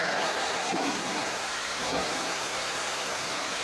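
Steady rushing of water through a koi pond's filtration system, just switched back on after a shutdown.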